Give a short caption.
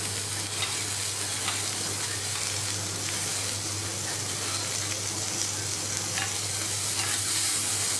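Cubes of A5 wagyu beef sizzling steadily on a hot steel teppanyaki griddle, over a constant low hum.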